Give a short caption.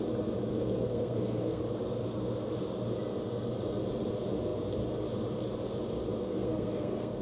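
Nilfisk VHT437EXP three-phase continuous-duty explosion-proof industrial vacuum running steadily, sucking granulated sugar off the floor through its hose nozzle.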